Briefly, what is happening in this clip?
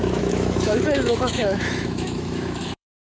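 Steady low rumble of wind and street noise picked up while riding a bicycle, with brief voices over it.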